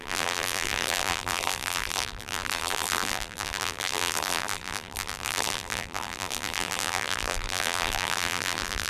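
Cross stitch kit packaging crinkling and rustling as it is opened and the kit is pulled out, in irregular handling bursts that ease off near the end.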